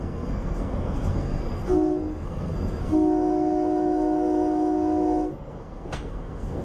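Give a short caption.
Silverliner V electric railcar's Nathan K3LA multi-chime air horn sounding the grade-crossing signal, long, long, short, long, over the steady rumble and clatter of the train running along the track.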